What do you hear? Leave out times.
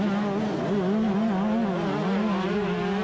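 125cc two-stroke motocross bike engine running at high revs under load.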